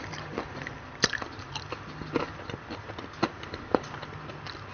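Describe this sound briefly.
A person chewing a bite of fried chicken wing: soft, irregular wet mouth clicks and smacks, a few of them sharper.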